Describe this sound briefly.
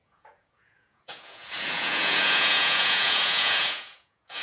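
Steam gun of a Steam Italy 3000D steam vacuum cleaner releasing pressurised steam in two blasts.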